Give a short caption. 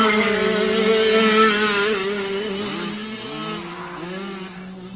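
Several two-stroke Yamaha KT100 dirt kart engines racing at high revs, several engine notes at once.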